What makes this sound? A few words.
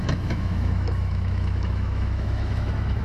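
railroad speeder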